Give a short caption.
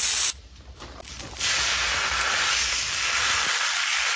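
Pork belly and kimchi sizzling steadily on a hot griddle pan over charcoal, with scattered pops and clicks.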